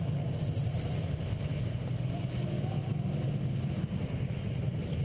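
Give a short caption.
Steady low rumble of movement and footsteps, muffled through a sealed GoPro Hero HD housing as the wearer walks and jogs.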